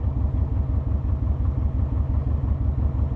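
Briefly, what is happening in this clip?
Kawasaki Vulcan 2000's 2-litre V-twin engine running as the bike slows.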